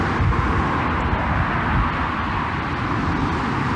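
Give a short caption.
Steady outdoor background noise, an even hiss.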